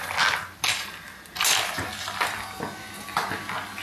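Metal spoon stirring ice cubes, fruit and jelly in strawberry milk and Sprite in a glass bowl: a few irregular clinks and sloshing strokes.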